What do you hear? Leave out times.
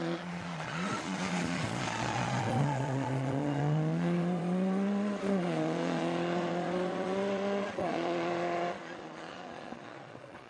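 Škoda Felicia rally car's engine revving hard through the gears: its note climbs, drops back at each shift and climbs again, over several passes.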